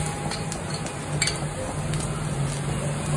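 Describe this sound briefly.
A pesarattu dosa sizzling in oil on a hot tawa, with a few short scrapes and taps of a spatula working under its edge.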